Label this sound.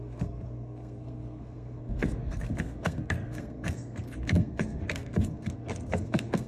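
spatula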